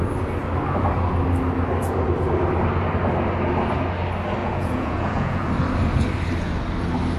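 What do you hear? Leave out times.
Continuous road traffic noise from a multi-lane highway: a steady low rumble of passing cars and trucks that swells and eases slightly.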